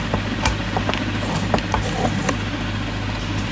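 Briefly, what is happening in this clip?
Scattered clicks and knocks of a plastic-cased analog multimeter being handled and set down on a wooden table.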